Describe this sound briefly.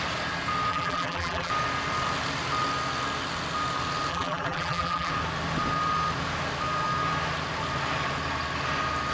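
Backup alarm on reversing railroad work equipment, beeping in slow, evenly spaced beeps, over the steady low running of heavy equipment engines.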